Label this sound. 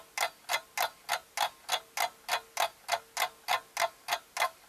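clock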